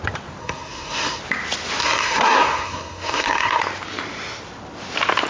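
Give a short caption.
Steel parts of a five-speed manual gearbox, its gear shafts and housing, clinking and knocking as they are handled and fitted.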